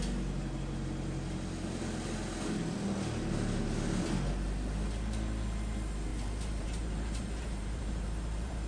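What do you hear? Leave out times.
Ikarus 405 city bus heard from inside the passenger cabin: the engine runs under load with its pitch rising and shifting, and scattered rattles and clicks come from the interior.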